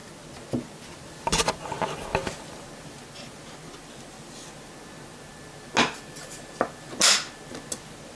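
A pistol and a wooden mallet set down in a felt-lined wooden case, with a few light clatters, then the case's wooden lid shut with two sharp knocks about six and seven seconds in, the second the loudest, followed by a small click.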